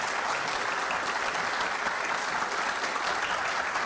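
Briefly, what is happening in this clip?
Audience applauding: many people clapping at once, at an even level.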